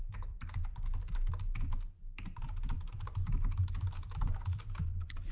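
Rapid typing on a computer keyboard, a quick run of keystrokes with a brief pause a little over one and a half seconds in.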